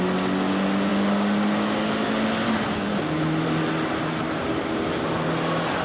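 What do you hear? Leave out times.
Mitsubishi Lancer Evolution III's turbocharged four-cylinder engine at speed, heard from inside the cabin over road and wind noise.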